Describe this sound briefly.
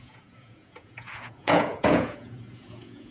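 A few sharp metal clanks and knocks that ring briefly: a gas stove's burner knob turned and lit.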